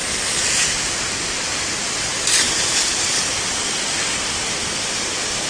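Steady hiss of river water rushing over a small cascade into a pool, with two brief splashes, one shortly after the start and one about two seconds in.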